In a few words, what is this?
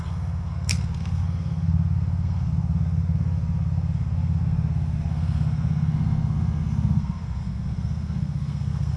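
stream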